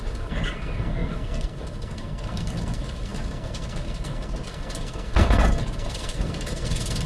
enscherange, rackesmillen, flour bag
At the roof floor of the historical mill. The sound of a construction that lifts up the flour bag from the streetz ground with a metal chain through a wooden floor door.
Enscherange, Rackesmillen, Mehlsack
Im Dachgeschoss der historischen Mühle. Die Klänge einer Konstruktion, die mittels einer Eisenkette en Mehlsack von der Straße durch eine sich öffnende und schließende Holzluke hinaufzieht.
À l’étage sous le toit dans le moulin historique. Le bruit du mécanisme qui soulève le sac de farine du niveau inférieur avec une chaine en métal à travers une trappe dans le plancher en bois.